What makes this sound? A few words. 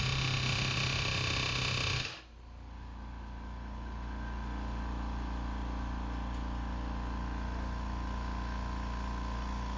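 rivet gun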